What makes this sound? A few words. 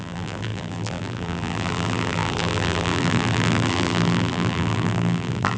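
vehicle engine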